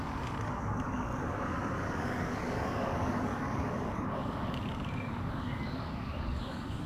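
Steady traffic rumble: an even, unbroken background noise with no distinct events.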